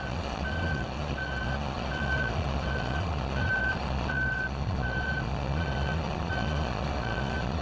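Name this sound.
alarm and engine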